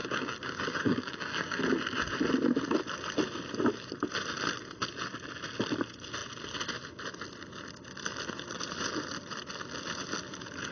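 Baby carrots poured from a plastic bag into a foil pan of potatoes: many small irregular knocks as they tumble in, with the plastic bag crinkling. It quietens near the end.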